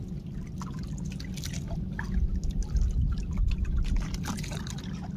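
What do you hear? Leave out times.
Seawater splashing and trickling around a small fishing boat, with scattered small splashes over a steady low rumble.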